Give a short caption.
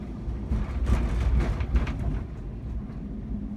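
Lisbon tram running on street rails, heard from inside the car.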